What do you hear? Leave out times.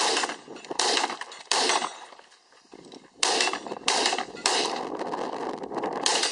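AR-style rifle fired semi-automatically.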